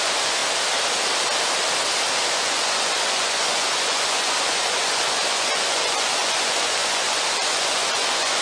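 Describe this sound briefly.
Steady rushing of river water, an even hiss with no change in level.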